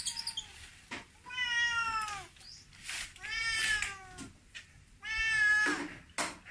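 Korat cat meowing over and over: three drawn-out meows about two seconds apart, each falling in pitch, with a faint short one early and another starting near the end.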